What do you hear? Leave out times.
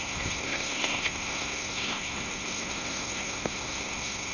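Steady, high-pitched drone of a tropical forest insect chorus.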